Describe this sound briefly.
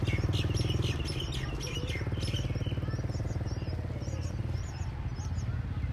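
Small birds chirping.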